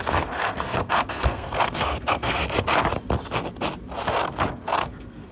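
Scissors cutting through printer paper in a run of quick snips, trimming the excess margin off a paper template.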